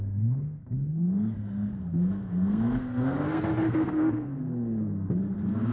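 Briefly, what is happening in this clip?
Car engine revving up and down over and over on snow.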